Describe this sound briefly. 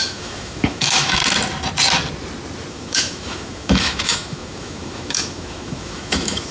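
Broken pieces of dry lasagna noodle clicking as they are picked off a wooden cutting board and pushed down into small crocks: a dozen or so light, sharp clicks at uneven intervals.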